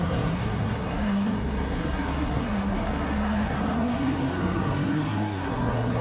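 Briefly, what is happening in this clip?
A classic saloon race car's engine at full throttle. Its pitch climbs steadily through each gear and drops sharply at every upshift, several times over.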